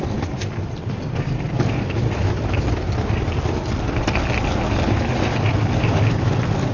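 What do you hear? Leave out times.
Steady low rumble of street noise on a handheld camera's microphone while walking along a city sidewalk, with passing traffic and wind on the mic.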